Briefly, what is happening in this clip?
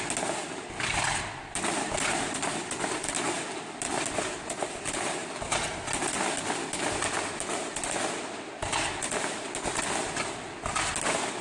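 Aerial fireworks display: a dense, unbroken barrage of shell bursts and crackling.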